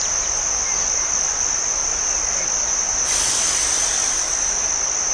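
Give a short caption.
Animal roars and growls.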